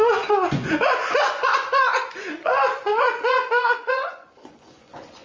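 People laughing hard in rapid ha-ha bursts, dying away about four seconds in.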